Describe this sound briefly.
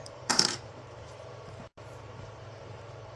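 Handling noise from a phone camera being moved and set down.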